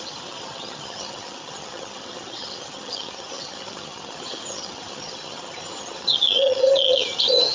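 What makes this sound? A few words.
dove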